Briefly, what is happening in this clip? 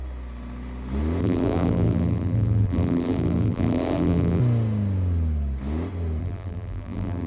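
BMW E46 320d's 2.0-litre four-cylinder turbodiesel, breathing through a stainless Magnaflow aftermarket exhaust, idling steadily.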